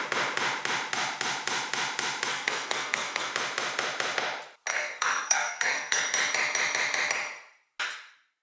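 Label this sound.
hammer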